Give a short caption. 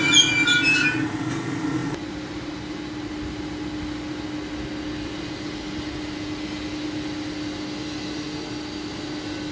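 An SBB Re 460 electric locomotive standing at the platform, giving out a steady electrical hum from its equipment and cooling fans.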